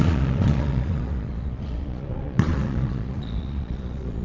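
Basketball bounced twice on an indoor court before a free throw, each bounce a sharp thud with a short echo off the hall walls.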